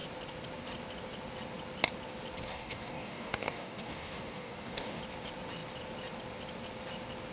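Small metallic clicks and snaps from a Spyderco Paramilitary folding knife being worked by hand, its CPM-D2 blade folded and swung open on the compression lock. A sharp click about one and a half seconds in is the loudest, a cluster of lighter clicks follows, and another sharp click comes about four and a half seconds in.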